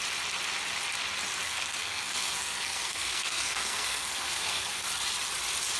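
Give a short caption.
Potatoes, carrots and parsley sizzling steadily in oil in a frying pan, while a wooden spatula stirs them.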